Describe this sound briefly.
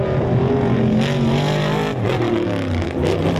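Off-road race trucks' engines revving hard and accelerating across sand, pitch climbing and dropping with throttle and gear changes. The sound cuts abruptly from one run to the next several times.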